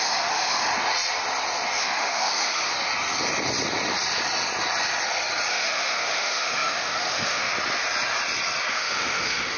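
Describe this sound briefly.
Airbus A340-600 on final approach to land, its four Rolls-Royce Trent 500 turbofans giving a steady jet engine noise at approach power.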